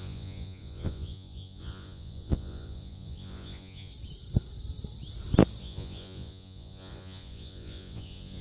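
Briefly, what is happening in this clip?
Steady high-pitched chorus of insects.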